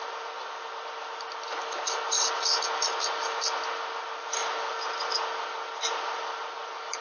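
Scattered small clicks, taps and rattles as hands work a wooden gluing clamp with metal pins loose from a freshly glued flat belt on a lathe's headstock pulley, clustered in the middle and again near the end. A faint steady hum lies under it.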